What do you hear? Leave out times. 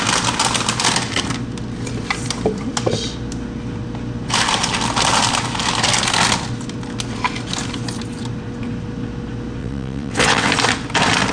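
Plastic bags of spinach and fruit rustling and being handled, with chunks dropping into a plastic blender cup, in about six short bursts separated by pauses. A steady low hum sits underneath throughout.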